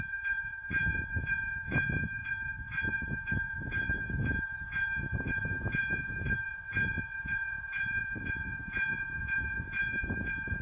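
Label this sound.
crossing bell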